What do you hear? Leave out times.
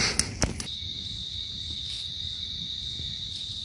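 Bush ambience.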